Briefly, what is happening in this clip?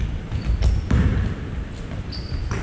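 Basketball bouncing on a hardwood gym floor, a few separate thuds.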